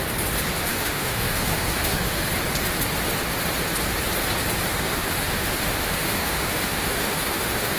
Beitou - Thunderstorm
Thunderstorm, Sony PCM D50 + Soundman OKM II
4 June 2013, 12:25